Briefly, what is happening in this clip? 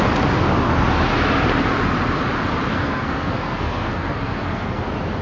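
Road traffic: cars passing along a street.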